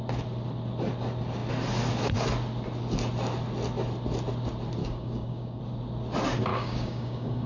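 A cat playing in a duvet and pillows on a bed: one soft thump about two seconds in and a brief scuffle of fabric near the end, over a steady low hum.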